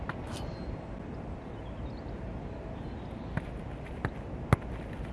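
A football being struck and bouncing: sharp single thuds, one under half a second in and three close together about three and a half to four and a half seconds in, the last the loudest, over a steady low background noise.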